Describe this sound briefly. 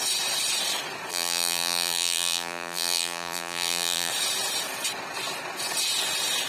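Wood lathe spinning a wooden sofa-leg blank while a turning chisel cuts into it.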